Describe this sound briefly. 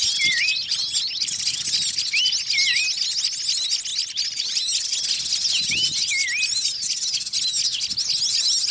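Bird-lure recording of a noisy mixed chorus of many small wild birds calling at once: a dense, continuous mass of high chirps and twitters.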